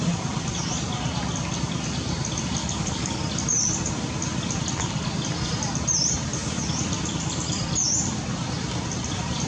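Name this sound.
bird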